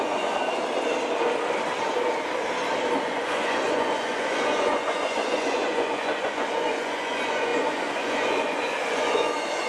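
Long freight train of autorack cars and double-stack container well cars rolling past, a steady rumble of steel wheels on rail with thin, wavering squealing tones from the wheels.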